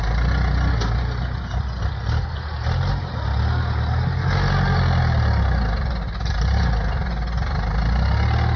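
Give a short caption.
Farm tractor's diesel engine working a front dozer blade, running hard with its pitch rising and falling over and over as it labours and eases while pushing soil.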